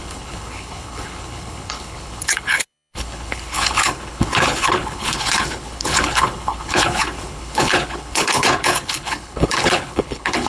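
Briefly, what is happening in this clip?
Metal wire potato masher mashing boiled cauliflower in a saucepan, each stroke clanking and scraping against the pan.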